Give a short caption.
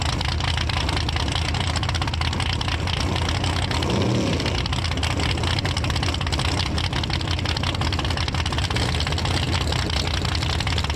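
Drag car's V8 engine idling loudly, with a couple of short throttle blips.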